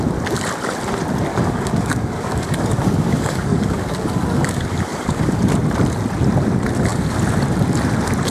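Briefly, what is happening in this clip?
Steady wind buffeting the microphone, with choppy water lapping against a moored boat's hull.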